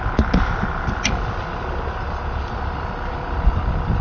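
Boat engine running steadily, a low rumble with a constant whine over it, with a few sharp knocks about half a second and a second in.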